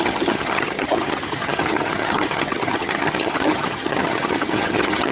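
Light rain falling on an umbrella held overhead, scattered drops tapping irregularly.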